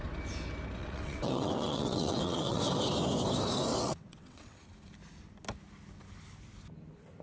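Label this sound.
broom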